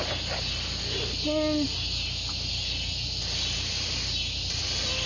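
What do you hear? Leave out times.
Garden hose spraying water onto an ATV.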